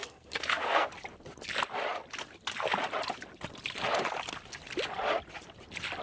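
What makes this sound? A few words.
paddle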